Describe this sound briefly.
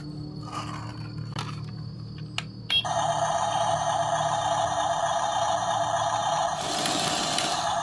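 RC toy bulldozer running.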